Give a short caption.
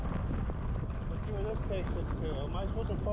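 Electric bike rolling along a gravel trail: a steady rumble of tyres on loose gravel mixed with wind on the microphone.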